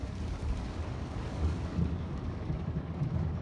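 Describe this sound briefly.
Heavy rain pelting a car's roof and windshield, a steady hiss over the low rumble of the car driving through standing water, heard from inside the cabin.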